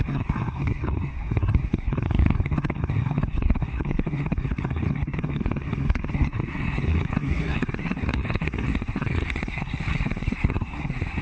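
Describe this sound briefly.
Off-road vehicle driving fast over a rough dirt track: a loud, steady rumble of wind buffeting and jolting on a low-mounted camera, with little clear engine note.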